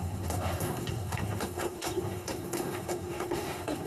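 Irregular light clicks and ticks of a small hand screwdriver turning screws out of a scanner's plastic case, several a second at uneven spacing.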